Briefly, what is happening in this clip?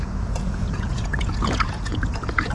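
Water pouring from a plastic jerry can into a small camping kettle, a steady trickle broken by many small gurgles as it fills.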